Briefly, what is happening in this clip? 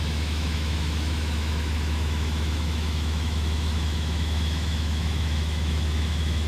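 Light aircraft's engine running steadily in flight, a deep, even drone heard from inside the cockpit.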